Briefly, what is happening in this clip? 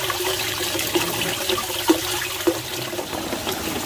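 Chickens clucking over the scratching of a bundle broom sweeping a dirt yard.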